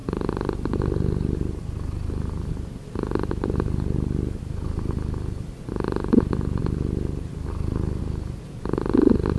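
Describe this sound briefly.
Mother cat purring steadily while nursing her newborn kittens.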